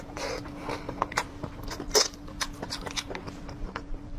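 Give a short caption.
Close-miked eating of braised pig tails: irregular wet chewing, sucking and lip-smacking clicks.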